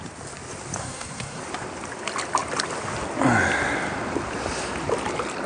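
Shallow stream water running over a gravel bed, with light clicks and rustles of handling. About three and a half seconds in, a short louder sound slides down in pitch.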